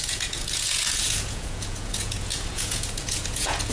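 Coarse sea salt brushed off the hands onto a potato in a foil pan: scattered light ticks of falling grains, with a soft rubbing rustle about a second in.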